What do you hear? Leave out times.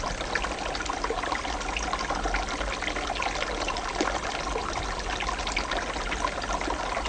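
Small half-frozen stream running over its bed past a fallen log, a quiet, steady murmur of flowing water.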